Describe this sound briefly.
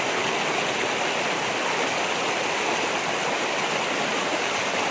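Shallow rocky stream rushing and splashing over boulders, a steady even rush of water.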